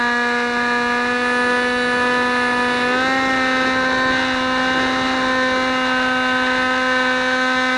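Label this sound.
model aircraft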